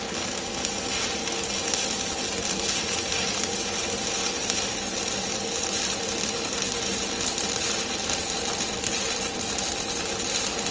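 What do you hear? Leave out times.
Stick-welding arc from a 7018 low-hydrogen electrode, burning steadily without a break as a vertical-uphill (3G) bead is run.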